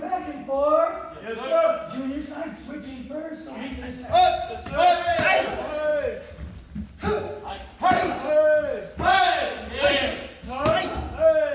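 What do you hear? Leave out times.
Voices in a large, echoing hall throughout, mixed with occasional sharp thuds of kicks landing on sparring chest protectors.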